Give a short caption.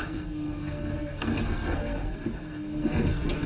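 Komatsu PC350 excavator running under working load from inside the cab: a steady diesel rumble with a hydraulic whine that swells and fades as the joysticks move the boom and bucket.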